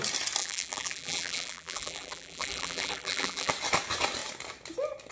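Plastic toy packaging crinkling and rustling as it is handled and opened, an irregular run of crackles with no let-up.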